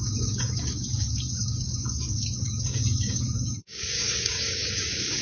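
Steady sizzling hiss of food cooking. The oven-roasted chicken sizzles over a low hum from the oven. After a short break about four seconds in, small boiled potatoes sizzle gently in melted margarine in a frying pan on a low flame.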